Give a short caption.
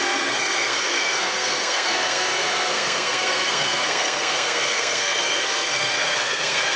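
Handheld electric paddle mixer running steadily, its paddle churning thick clay plaster of clay, sand and water in a plastic tub: a constant motor whine over the scraping swish of the mix.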